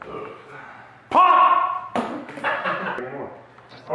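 A person's loud shout about a second in, starting with an upward slide and held briefly, then indistinct voices.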